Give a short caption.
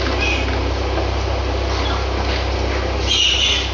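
Farm animals in the background over a steady low hum.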